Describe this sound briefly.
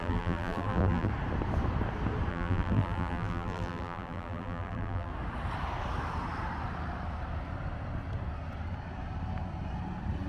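Road traffic on a multi-lane boulevard: cars driving past with a steady low rumble that swells and fades.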